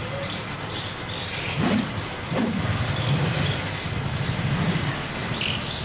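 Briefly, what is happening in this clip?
Bamboo lathi swishing through the air as it is spun and swung.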